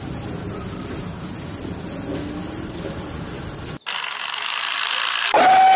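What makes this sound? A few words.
chirping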